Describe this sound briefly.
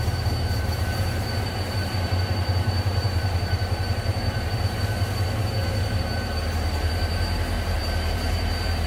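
Korail diesel locomotive hauling a passenger train as it pulls slowly into a station, its engine giving a steady low drone.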